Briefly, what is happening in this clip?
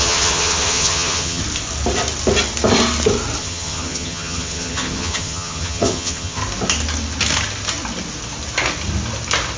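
Kulcha frying in butter with onions and tomatoes on a flat pan, sizzling steadily, while a wooden spatula scrapes and taps against the pan as the bread is pressed and turned.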